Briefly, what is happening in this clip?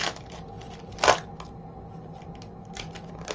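Foil wrapper of a hockey card pack being torn open and crinkled: short crackles.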